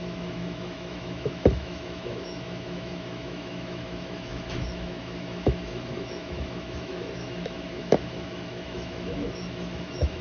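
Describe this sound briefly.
3D printers running (an Elegoo Neptune and a Creality Ender 3): a steady mechanical hum from their cooling fans and motors, holding several fixed tones. A few short sharp knocks break in.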